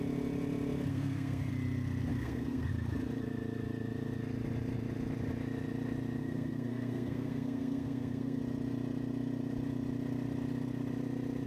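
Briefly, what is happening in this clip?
Kawasaki Ninja 400's parallel-twin engine heard from on the bike while riding.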